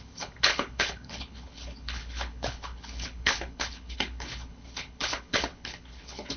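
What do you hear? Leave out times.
A deck of divination cards being shuffled by hand.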